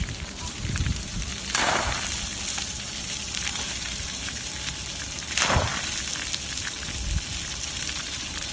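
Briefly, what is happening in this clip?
Splash-pad ground jet spraying water in a steady hiss.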